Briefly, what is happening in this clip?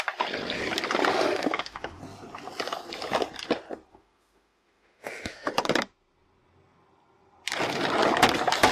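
A car tyre crushing plastic cola bottles with balloons fitted on their necks: several bouts of crackling and crunching plastic with sharp snaps.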